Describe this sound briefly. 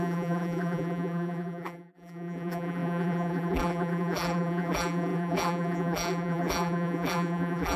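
Hand hammer striking a red-hot 7-inch common nail on a steel anvil, forging it flat.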